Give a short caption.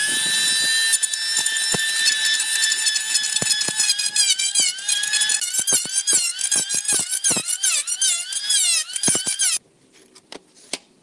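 Electric hand planer running, a high motor whine that keeps dipping and recovering in pitch as the blades bite into the wooden boards.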